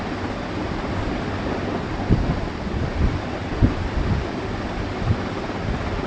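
Steady low rumbling background noise, with a few soft low thumps in the second half.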